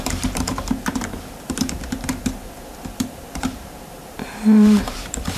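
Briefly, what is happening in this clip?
Typing on a computer keyboard: irregular key clicks in short runs.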